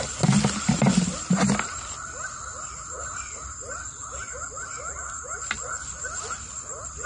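A chorus of small calling animals: short rising chirps repeated about five times a second over a steady high insect whine. Three loud bumps in the first two seconds.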